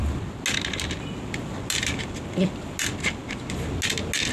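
Small hard coloured craft pieces clicking as they are picked out of a plastic tub and dropped onto a plastic plate, a scattering of sharp irregular clicks.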